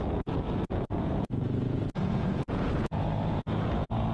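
Motorcycle engine running steadily at road speed, heard in a rapid string of short clips, the sound cutting out for an instant about every half second.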